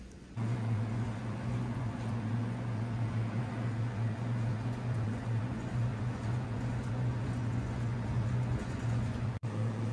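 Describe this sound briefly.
A few knocks and clatters.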